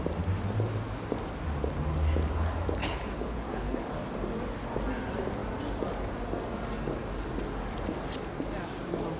Mitte, Kassel, Deutschland - Kassel, main station, hall and announcement
Inside the rear building of the main station during the documenta 13.
The sound of steps and international visitors walking by. Finally an announcement through crackling speakers.
soundmap d - social ambiences and topographic field recordings
12 September 2012, ~13:00